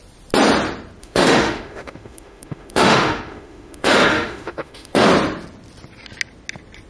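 Five black rubber balloons bursting one after another as a blue laser beam burns through them: five sharp pops roughly a second apart, each with a short echoing decay.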